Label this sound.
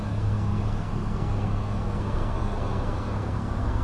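engine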